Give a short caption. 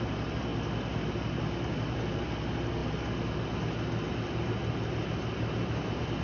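1998 IHI 35J mini excavator's diesel engine running steadily under load as the machine drives on its tracks and swings its boom.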